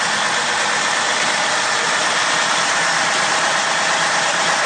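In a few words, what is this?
truck engine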